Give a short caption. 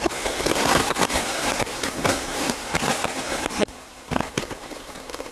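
Rapid crackling clicks and knocks from hands handling Ethernet cables and plastic router cases on a tabletop. The sound comes in two busy spells with a quieter stretch between them.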